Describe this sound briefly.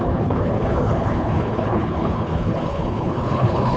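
Boat engines running steadily, a continuous mechanical drone with no clear breaks.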